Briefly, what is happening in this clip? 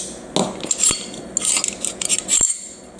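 Sharp metal clicks and clinks as a 1911 pistol is stripped by hand, the steel barrel slid out of the slide and the parts handled.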